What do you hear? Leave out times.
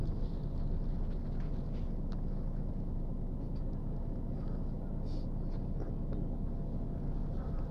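Street noise: a steady low rumble of traffic, with indistinct voices and a few small clicks from people walking past.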